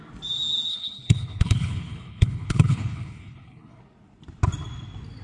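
A volleyball bouncing several times on a sports hall's wooden floor as a player readies her serve, then one sharp smack near the end as the serve is hit. A short, high, steady whistle sounds early on. The knocks ring on in the hall's echo.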